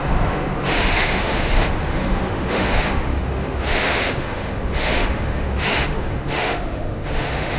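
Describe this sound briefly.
A person slurping up instant ramen noodles.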